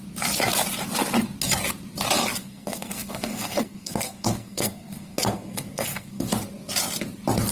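Metal spoon stirring dry flour and ground spices in a stainless steel bowl: irregular scraping strokes and light clinks against the metal.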